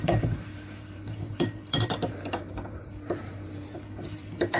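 Long nose pliers clicking and clinking against the crimped metal cap of a glass beer bottle as the cap's edge is gripped and bent upwards, bit by bit, to pry it off. The clicks come irregularly, with a loud pair at the start and another near the end.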